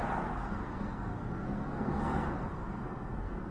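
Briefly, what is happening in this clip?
Car running at low speed, heard from inside the cabin.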